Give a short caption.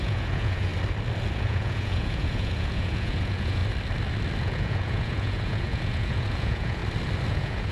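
Skydiving freefall wind rushing over the camera's microphone: a loud, steady rush of air, heaviest in the low end, with no change in level.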